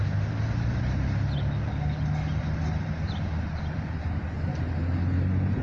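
Low, steady rumble of a freight train's diesel locomotives in the distance, swelling slightly near the end, with a few faint bird chirps.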